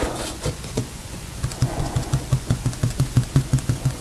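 Paint marker tip tapping rapidly against paper along a ruler's edge, light, even taps about seven a second, after a single sharp click at the start.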